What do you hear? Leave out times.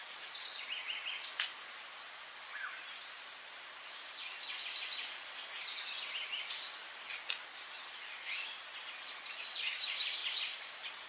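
Tropical forest ambience: insects droning steadily at a high pitch.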